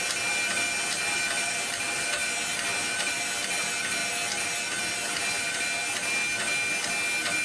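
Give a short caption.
Reid surface grinder running with its abrasive wheel grinding steel parallels dry, without coolant spray: a steady hiss of grinding with a constant high tone from the spinning wheel.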